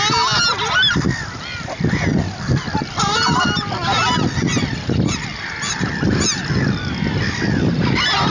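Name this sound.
bird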